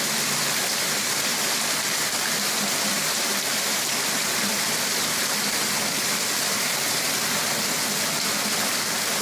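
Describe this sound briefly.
Thunderstorm rain falling steadily on trees and foliage: an even hiss that holds without a break.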